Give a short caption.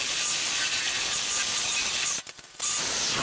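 A gouge cutting a spinning wood-and-acrylic blank on a wood lathe.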